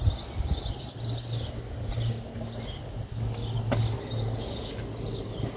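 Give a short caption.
Small birds chirping again and again over a low, steady hum, with a couple of faint clicks.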